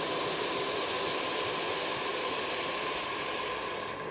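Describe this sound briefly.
White wine poured into the hot Instant Pot over sautéing onion, celery, leek and garlic, hissing and sizzling loudly as it boils off to deglaze the pot.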